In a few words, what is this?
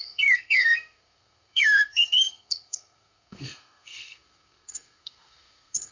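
parakeet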